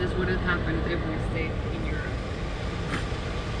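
Steady low rumble of a Toyota Land Cruiser 76 Series heard from inside its cab, with voices talking faintly over it.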